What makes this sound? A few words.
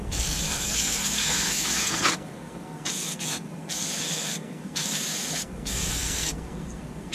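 aerosol can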